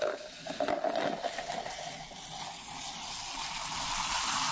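A drink is poured from a plastic bottle into a glass, picked up close by the microphones. It is a steady, noisy pour that climbs in pitch and grows louder as the glass fills, with a few small clicks at the start.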